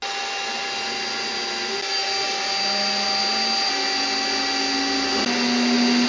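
Handheld vacuum switching on just after the start and running steadily, held at a drill boring into a carbon fiber trunk lid to catch the chips. Lower tones from the drill shift in pitch a few times.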